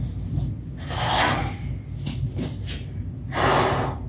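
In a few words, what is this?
sword swish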